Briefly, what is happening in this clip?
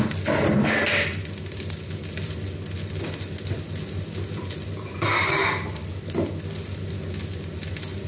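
Cooking utensils clattering against a large aluminium wok: a quick run of tapping and scraping as a metal ladle is cleaned off with a plastic spatula.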